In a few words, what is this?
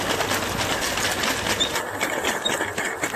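footsteps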